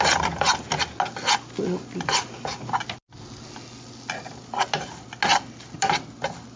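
Metal spoon scraping and stirring gram flour roasting in ghee in a nonstick saucepan, in short repeated strokes. Near the end, milk poured into the hot pan sets off a sudden loud sizzle.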